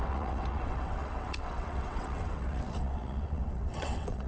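Steady low wind rumble on the microphone, with a sharp click about one and a half seconds in and a few softer knocks near the end from the climber's ice tools and gear against the ice.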